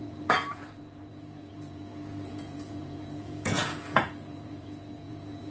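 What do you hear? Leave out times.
A plastic measuring cup knocking and scraping against glass mixing bowls as dry flour mix is scooped and tipped across: scattered clinks and taps.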